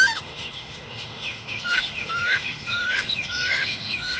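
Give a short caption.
A chorus of small songbirds chirping and singing, with overlapping calls, quick sweeps and short repeated trills.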